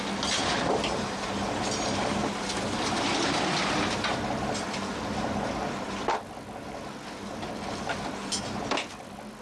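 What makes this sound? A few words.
boat gear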